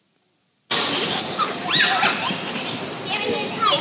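Dead silence for just under a second, then the hubbub of an indoor children's play area: children's voices and shouts over background chatter.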